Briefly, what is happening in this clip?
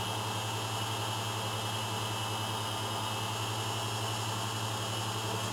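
Small bench lathe running at a steady speed, a constant motor hum with an even hiss over it, as a model-diesel piston spinning in its chuck is polished down to size with 800-grit wet abrasive paper.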